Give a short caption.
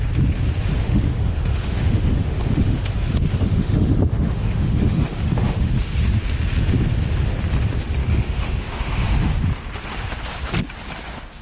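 Wind buffeting a helmet camera's microphone with a heavy, gusty rumble as a steel hardtail mountain bike rides fast down a trail covered in dry leaves. Tyres hiss and crunch through the leaves, with a few sharp knocks from the bike over roots and rocks.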